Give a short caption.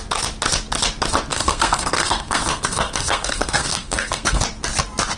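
A deck of tarot cards being shuffled by hand.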